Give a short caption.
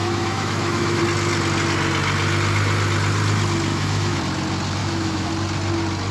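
Heavy diesel dump truck, loaded with soil, driving past close by with its engine running steadily.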